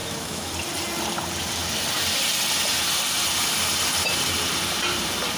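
Water poured into a hot pan of thick pav bhaji masala, the masala sizzling and hissing, louder from about two seconds in, then easing off. A couple of light spatula taps against the pan near the end.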